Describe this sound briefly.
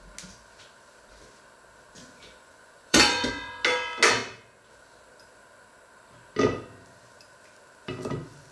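Stainless steel pan lid and pans knocking together on the hob.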